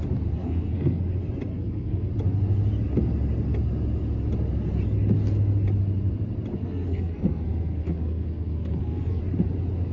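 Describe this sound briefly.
A car driving through floodwater on a road in heavy rain, heard as a steady low rumble of engine, tyres and water under the body.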